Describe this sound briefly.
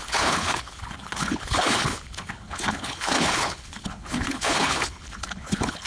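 Irregular splashing and sloshing of shallow muddy water in quick, uneven bursts.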